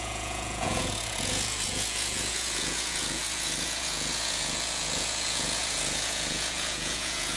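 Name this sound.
demolition hammer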